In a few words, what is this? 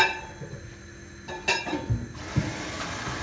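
running water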